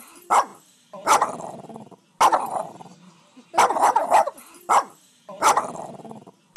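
Boston Terrier barking repeatedly: about a dozen sharp barks at an uneven pace, some in quick pairs.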